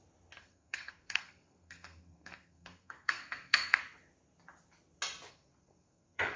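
A spoon tapping and scraping against a small bowl, knocking minced garlic into a frying pan: a string of irregular clicks and knocks, the loudest cluster about three and a half seconds in and one more near the end.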